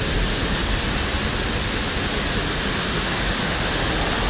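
Steady rushing roar of a nearby waterfall, an even wash of falling water with a low rumble underneath.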